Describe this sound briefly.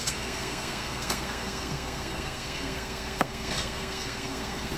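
A kitchen knife clicks and taps sharply against a cutting board a few times as tiger pufferfish is cut up, over a steady kitchen hum.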